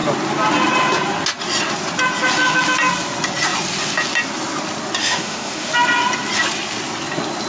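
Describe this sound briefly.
Egg omelet sizzling on a large flat street-food griddle (tawa) while a metal spatula scrapes and knocks against the hot plate.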